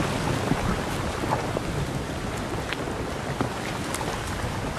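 Flash flood of thick, muddy, debris-laden water rushing down a desert wash: a steady rush with scattered sharp clicks.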